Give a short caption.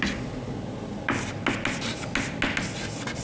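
Chalk writing on a chalkboard: a run of sharp taps and short scrapes as the letters are written.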